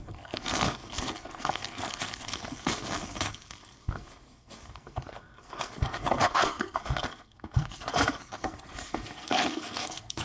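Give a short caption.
Plastic wrapping and foil trading card packs crinkling and tearing in irregular bursts as a cardboard card box is unwrapped and opened and a pack is torn open by hand.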